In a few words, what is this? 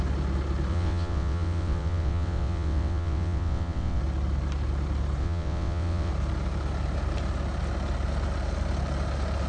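diesel engine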